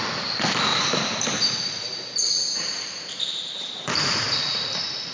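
Basketball bouncing on a hardwood gym floor amid short, high squeaks of sneakers, each knock echoing in the hall; the loudest knock comes about four seconds in.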